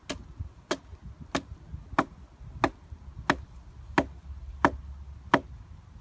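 A wooden peg being hammered into the ground: nine sharp, evenly spaced blows, about three every two seconds.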